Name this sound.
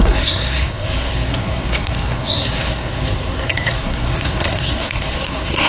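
ferro rod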